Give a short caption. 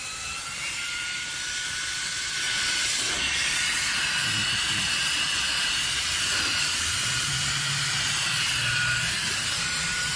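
VSGO cordless handheld vacuum's high-speed motor running at full power: a high whine over rushing air.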